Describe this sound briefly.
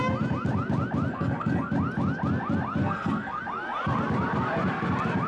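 Horns sounding.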